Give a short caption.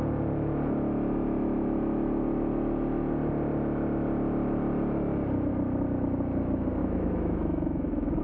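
Ducati Multistrada 1200S twin-cylinder engine heard from on the bike as it rides, its revs falling and climbing again and again through a run of bends.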